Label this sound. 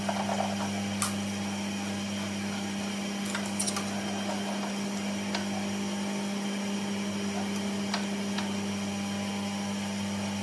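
spindle moulder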